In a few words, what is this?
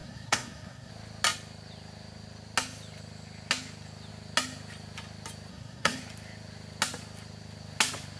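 hand tool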